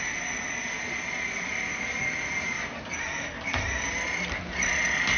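Battery-powered children's ride-on toy motorcycle driving, its small electric motor and gearbox giving a steady high whine that cuts out briefly a few times past the middle.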